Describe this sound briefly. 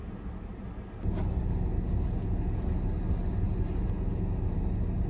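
Steady low drone of a ship's machinery.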